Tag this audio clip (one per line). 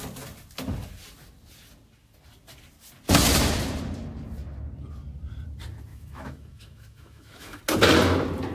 bang
boom
dumpster